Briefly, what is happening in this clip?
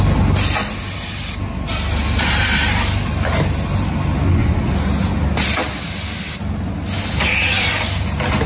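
Vertical form-fill-seal powder packing machine running through its bagging cycle.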